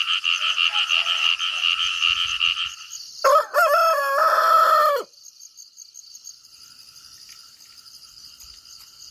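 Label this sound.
rooster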